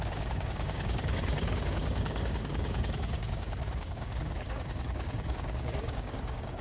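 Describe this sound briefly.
Ford pickup cab at about 60 mph on the freeway: a steady deep road and engine rumble with a hiss of wind and tyre noise over it.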